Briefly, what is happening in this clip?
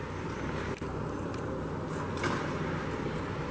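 John Deere utility tractor's diesel engine running steadily at low speed as it pulls a small utility trailer.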